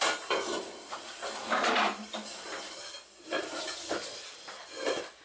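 Kitchen chairs and table being moved about by hand as a person sits down: a few knocks and a longer scrape of chair legs across the floor about two seconds in.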